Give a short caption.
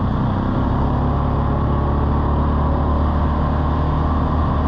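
ATV engine running under way over rough gravel.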